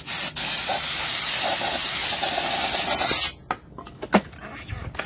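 Aerosol brake parts cleaner sprayed onto a new brake rotor to wash off its oily anti-corrosion coating: a couple of short puffs, then a steady hiss of about three seconds that stops abruptly. A couple of light knocks follow.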